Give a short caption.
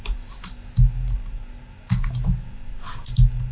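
Irregular, scattered clicks of computer input while drawing at the computer, with a few soft low thumps between them.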